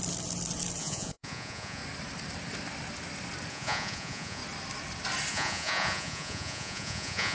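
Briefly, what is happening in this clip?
Marrow bones sizzling and spitting as they cook over charcoal and in a cast-iron skillet, in short clips that break off abruptly.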